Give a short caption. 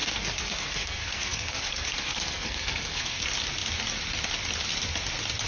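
Steady rain falling on garden foliage and grass, with the taps of many single drops heard close by throughout.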